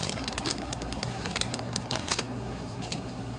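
Crinkly plastic snack bags being handled off a store shelf, a run of short rustles and crackles over a steady low hum.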